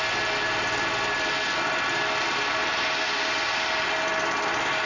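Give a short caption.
Pneumatic air hammer driving a tube-beading tool against the steel fire-tube ends in a steam locomotive boiler's tube sheet, hammering steadily without a break. It is beading the tube ends, rolling them over so they stay the tube sheet.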